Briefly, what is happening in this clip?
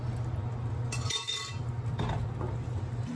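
Boiled vegetables tipped from an aluminium pressure cooker into a cast-iron skillet.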